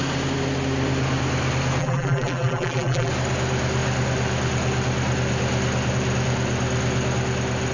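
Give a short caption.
Lincoln SA-200 welder's Continental F162 four-cylinder gasoline engine running steadily at about 1,190 rpm.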